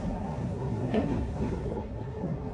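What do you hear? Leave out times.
Interior running noise of a Kawasaki C151 metro train travelling at speed on an elevated track: a steady low rumble with a few clicks from the wheels on the rails. A steady whine runs through it, fading out and back in a few times.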